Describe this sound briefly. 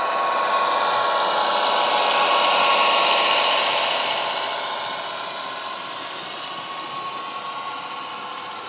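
Diesel-hydraulic engine and transmission sound of an ESU BR216 model locomotive, played by its factory-fitted sound decoder through the model's speaker, together with the model running on the track.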